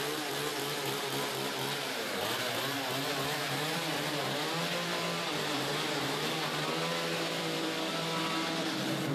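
Petrol chainsaw running at high speed, revving up and down, then held steadier partway through as it saws through a large printed board.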